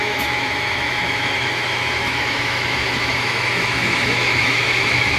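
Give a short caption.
Artillery Genius FDM 3D printer running mid-print: a steady whir of its fans and motors with a thin constant whine and a low hum, and a few faint clicks.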